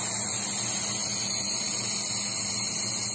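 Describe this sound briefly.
Handheld fiber laser welder working a brass seam.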